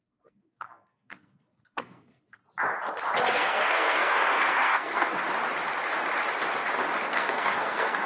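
Audience applauding: a few scattered claps at first, then about three seconds in loud applause breaks out all at once and carries on.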